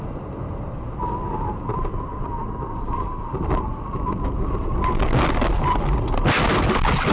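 Road and engine rumble heard from inside a moving car, with a faint wavering high tone. From about four and a half seconds in come loud bangs and a burst of crashing noise: the car crashing against a truck.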